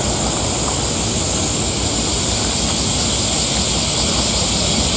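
Steady high-pitched insect drone with a low rumble of wind underneath.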